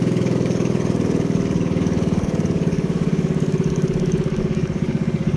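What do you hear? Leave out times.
Small engine of a motorised outrigger boat running steadily as the boat moves along.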